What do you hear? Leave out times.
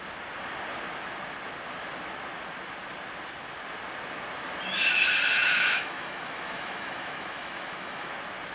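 Heavy rain drumming steadily on a metal porch roof, an even roar.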